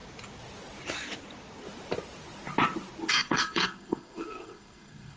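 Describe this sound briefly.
Small hand tools handled and set down on a hard floor.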